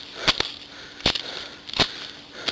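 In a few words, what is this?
footsteps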